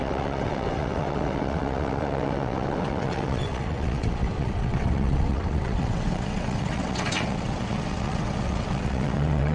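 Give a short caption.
Aircraft tow tractor's engine running steadily, its low hum changing pitch a few times.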